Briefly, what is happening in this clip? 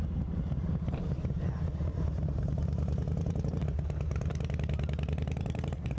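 An engine running steadily.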